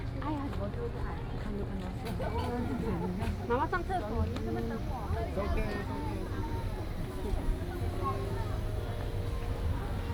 碧潭風景區, Xindian Dist., New Taipei City - the variety of restaurants and shops
Walking through the variety of restaurants and shops
New Taipei City, Taiwan